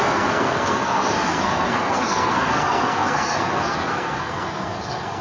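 Steady rumbling noise of passing vehicles, with faint, short high chirps of small birds now and then.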